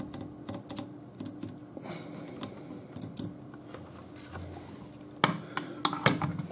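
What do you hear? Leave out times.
Light scratchy ticks of a soldering iron's solder-reservoir tip being drag-soldered along the pins of a surface-mount chip.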